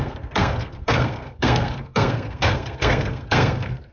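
A hammer striking a stuck fitting on the top edge of an upright metal-edged panel: eight sharp blows, about two a second, each ringing briefly.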